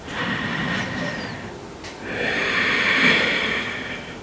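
A woman breathing audibly through the nose: two long, slow breaths, the second louder than the first.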